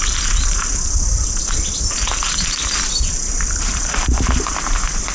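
Steady high-pitched chirring of insects, with scattered light clicks and knocks.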